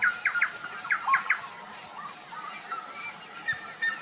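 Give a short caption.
Small wild birds calling.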